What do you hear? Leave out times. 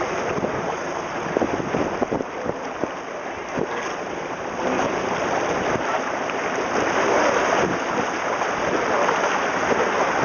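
Choppy sea water splashing and surf breaking on rocks, a dense steady wash of noise, with the calls of a large sea lion colony mixed faintly into it.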